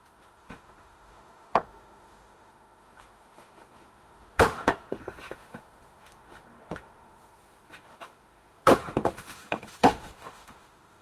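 Hults Bruk axe splitting firewood on a chopping block: several sharp chops, the loudest about four and a half and eight and a half seconds in, each followed by a quick run of lighter knocks as the split pieces fall.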